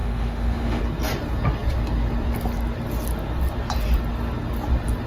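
A few faint clicks of a plastic spatula against a glass bowl as cooked noodles are tossed, over a low steady hum.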